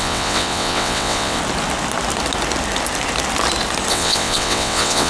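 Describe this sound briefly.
Steady rain in woodland, with scattered raindrops ticking sharply.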